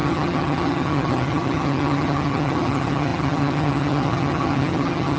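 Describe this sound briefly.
Steady machine hum from a running kitchen appliance, with one constant low tone, a fainter higher tone and an even hiss, unchanging throughout.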